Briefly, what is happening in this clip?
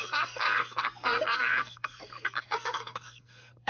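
A woman coughing in several harsh bursts.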